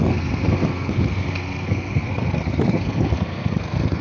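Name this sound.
car engine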